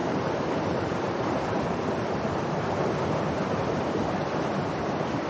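Steady rush of flowing creek water, an even noise with no separate splashes standing out.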